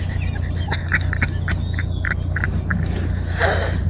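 A donkey's lips and teeth rubbing and squeaking on a car's window glass as it mouths at it: a quick run of short squeaks from about a second in to about three seconds in.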